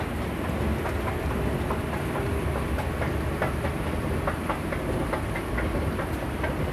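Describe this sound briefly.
Steady low rumble of a passing vehicle.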